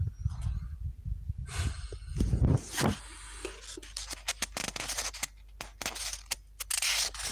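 Paper pages of a comic book being handled and turned: rustling, with two sharp clicks close together a little under two and a half seconds in, and another stretch of rustling near the end.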